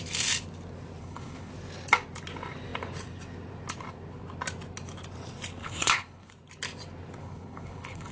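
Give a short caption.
Plastic toy knife sawing back and forth across velcro-joined plastic play fruit.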